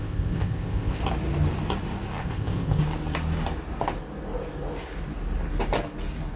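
A plastic doll box and its moulded tray being handled, giving scattered short clicks and crackles, over a steady low rumble.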